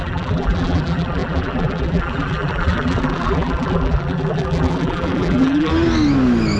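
Motorcycle riding in traffic: steady wind rush on the microphone over engine and road noise. About five and a half seconds in, a pitched sound rises and then falls.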